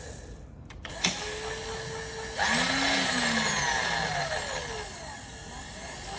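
Electric power feed motor on a Kondia FV-1 milling machine's table drive, whining steadily as it drives the table along its long axis, with sharp clicks as the feed lever is worked. About two and a half seconds in it turns loud and speeds up sharply, its pitch climbing and then winding down over a couple of seconds, before it settles back into a steady feed.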